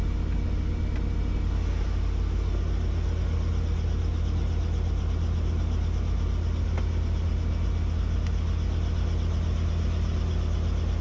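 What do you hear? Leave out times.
Helicopter engine and rotor running with a loud, steady low drone.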